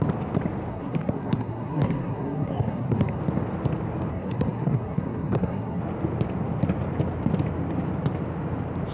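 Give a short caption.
Footballs being kicked and caught in training.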